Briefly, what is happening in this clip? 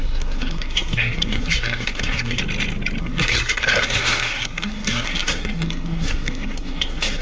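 Small metallic clinks and scrapes of a Hobie Cat 16's sail and mast hardware being handled as the sail is taken down.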